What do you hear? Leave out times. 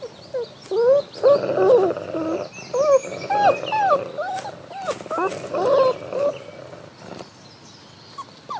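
Mexican gray wolf pups whimpering and squealing in many short rising-and-falling cries, mixed with rough growling as the adult wolf mouths and pins them.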